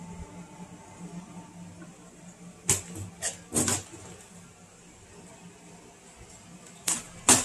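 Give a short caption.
Hand wire brush scrubbing a freshly MIG-welded stainless steel V-band flange and elbow, cleaning up the weld.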